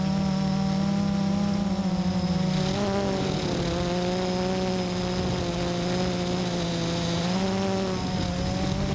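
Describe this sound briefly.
FPV aircraft's motors and propellers running in flight, heard close up from the aircraft's own camera: a steady buzz whose pitch keeps rising and dipping.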